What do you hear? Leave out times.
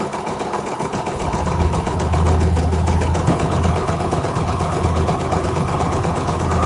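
CNY E900 portable embroidery machine stitching a design.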